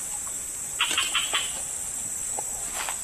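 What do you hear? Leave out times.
Steady high-pitched insect chorus of crickets or cicadas.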